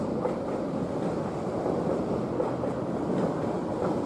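Metro train running past the platform: a steady rumble of wheels on rails with occasional clacks as the wheels cross rail joints.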